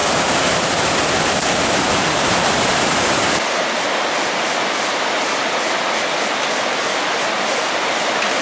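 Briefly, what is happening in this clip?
Rushing creek water, a loud steady rush.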